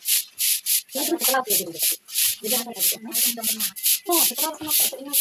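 A hand mixing chopped meat with spices in a steel bowl: quick, even rubbing strokes, about four a second.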